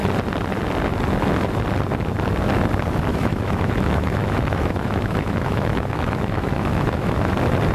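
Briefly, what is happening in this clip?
Multirotor drone's motors and propellers running steadily, heard from the camera on board, with wind buffeting the microphone: an even rushing noise over a low hum.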